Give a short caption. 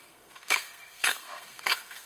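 Homemade Russian-pattern axe chopping the twigs off a spruce branch.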